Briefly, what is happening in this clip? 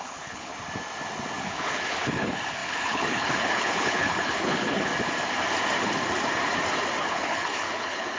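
Alstom Citadis Dualis tram-trains going by on the electric line, with a steady motor whine and the clack of wheels over rail joints.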